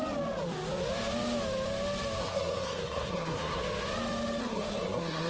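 A 5-inch FPV quadcopter's motors and propellers whining, heard from its onboard GoPro. The whine holds several tones at once and keeps rising and falling in pitch with the throttle, over a rushing low noise.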